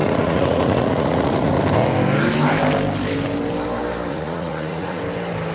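Pickup trucks at full throttle on a drag strip. About two and a half seconds in, the engine note sweeps up and then falls away as a truck passes, before settling into a steadier, slightly quieter drone.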